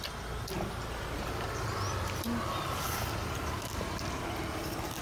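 A motor vehicle running as a low steady rumble that swells from about one and a half seconds in, with a few sharp clicks of cutlery.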